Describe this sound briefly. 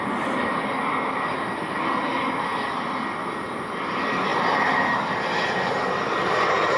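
Airbus A320-200 airliner on final approach with its landing gear down, its jet engines running at approach power.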